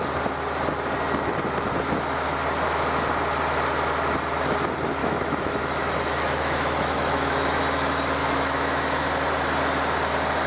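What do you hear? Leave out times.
1970s Ingersoll Rand XHP 750 portable air compressor with its overhauled Caterpillar diesel engine running steadily and smoothly, a loud continuous engine drone with the compressor and cooling fan running with it.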